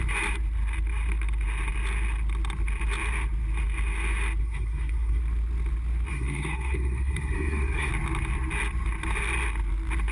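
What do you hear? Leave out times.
ATV engine running steadily at trail-riding pace, heard from a camera mounted on the quad, with the side-by-side ahead adding its own engine sound.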